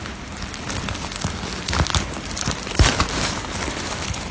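Fingers digging through dry leaf litter and soil to loosen Balanophora stalks: faint rustling and crackling, with two sharp snaps about two and three seconds in.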